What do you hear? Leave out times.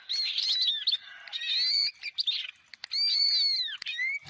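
Caged cucak ijo (greater green leafbird) singing loudly: phrases of repeated arching whistled notes and fast runs of rapid notes, broken by short pauses.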